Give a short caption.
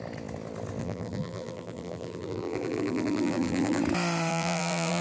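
A gasoline chainsaw running at high throttle as its bar cuts down into foot-thick pond ice.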